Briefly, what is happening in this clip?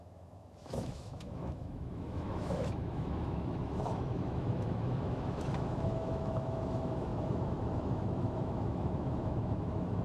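Cabin noise in a Nio ET7 electric car under way.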